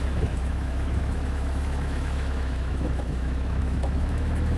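A 4x4 vehicle driving across a gravel-and-ash riverbed: its engine and tyres make a steady low rumble.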